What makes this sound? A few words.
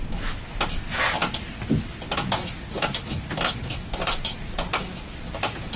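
whiteboard eraser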